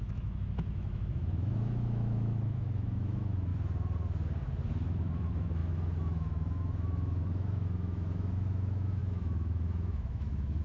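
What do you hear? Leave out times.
Kawasaki KRX 1000 side-by-side's parallel-twin engine running steadily as the machine crawls along a rough dirt trail, with a faint whine over a low drone.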